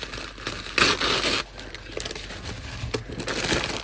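Tissue paper wrapping being torn open, with one loud rip lasting about half a second about a second in, then rustling and crinkling of paper and plastic packaging.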